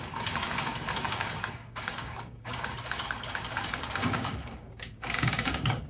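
Milwaukee M12 cordless tubing cutter running as it cuts through a copper water pipe: a rapid, rattling whir that comes in bursts with short pauses.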